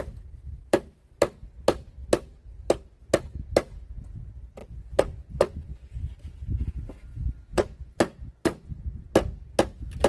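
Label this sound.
chopping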